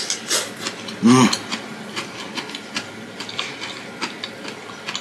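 A man chewing food close to the microphone: a scatter of small, irregular mouth clicks, with a short hummed 'mm' about a second in.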